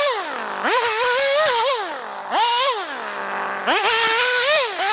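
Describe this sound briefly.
Two-stroke petrol chainsaw revving hard and dropping back to idle about a dozen times as its freshly sharpened chain cuts through wooden pallet planks.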